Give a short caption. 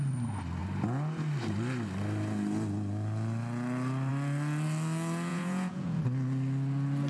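Rally car engine running hard as it passes. The revs dip and swing back several times as the driver lifts and changes gear.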